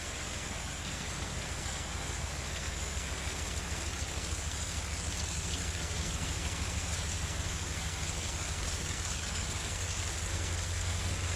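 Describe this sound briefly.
Heavy rain pouring down on a garden, patio paving and a roof, a steady dense hiss.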